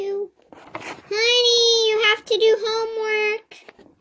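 A child's voice singing or vocalizing long, held notes at a nearly steady pitch: one note about a second long, then a short break and a second, wavering note.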